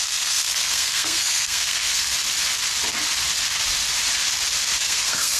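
Shredded cabbage and ground beef sizzling on a hot Blackstone flat-top griddle in a steady hiss, with a few short scrapes of metal spatulas on the griddle.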